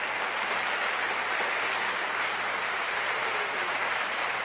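Audience of students applauding steadily.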